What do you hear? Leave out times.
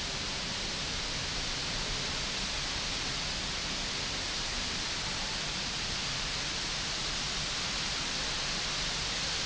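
Waterfall falling steadily: an even, unbroken rushing hiss.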